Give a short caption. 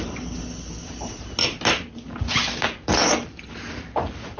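Hand tools and materials handled on a workbench during leatherwork.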